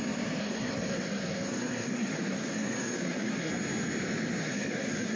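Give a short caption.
JetCat PHT3-XL model turbine of a radio-controlled Bell 430 helicopter running on the ground with the rotor turning: a steady loud jet hiss and rumble topped by a thin high whine.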